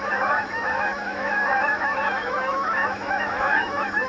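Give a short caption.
A flock of Canada geese honking continuously, many calls overlapping into a dense, unbroken chorus.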